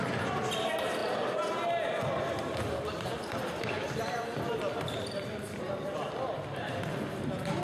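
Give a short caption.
Indoor futsal game: players' voices shouting and calling across an echoing sports hall, with scattered thuds of the ball being kicked and bouncing on the wooden floor.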